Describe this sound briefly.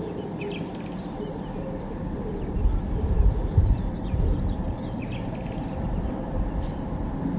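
A nature-sounds recording played back on a Unitra Uwertura M1417S reel-to-reel tape recorder.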